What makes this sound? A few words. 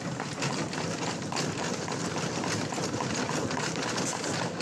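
horse hooves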